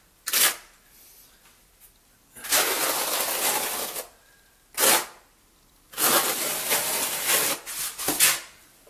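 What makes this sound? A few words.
trowel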